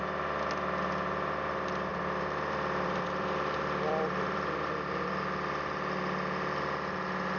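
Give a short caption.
Detroit diesel engine of an Al-Jon 400 logger/baler running steadily.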